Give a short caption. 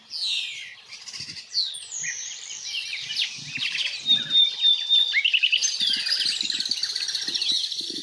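European bee-eaters calling.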